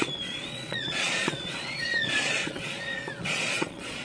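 Hand air pump worked in steady strokes, each stroke a short hiss of air about once a second, with a high thin squeal gliding up and down over them: air is being pumped into a slaughtered sheep or goat carcass to lift the skin away for flaying.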